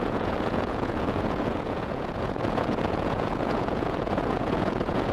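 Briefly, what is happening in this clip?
2007 Triumph America's 865cc parallel-twin engine running steadily at cruising speed, mixed with heavy wind rush on a helmet-mounted microphone.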